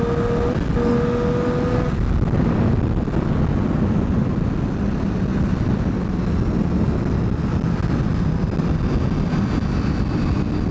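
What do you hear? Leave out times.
Triumph Daytona 675's three-cylinder engine at highway cruising speed, mostly buried under a steady rush of wind on the microphone.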